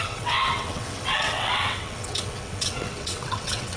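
A dog barking twice in the first second and a half, then a few light clicks.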